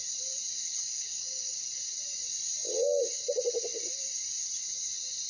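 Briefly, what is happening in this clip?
Steady high drone of forest insects.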